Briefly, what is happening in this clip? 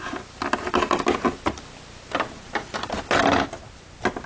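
Small plastic toy figurines handled, tapped and set down on a plastic playset and a tabletop: scattered sharp clicks and knocks.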